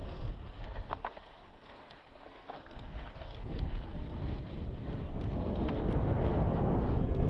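Wind rushing over the microphone of a mountain bike being ridden fast on a dirt race course, with scattered clicks and rattles from the bike and trail. The rush eases for about a second around two seconds in, then builds, loudest near the end.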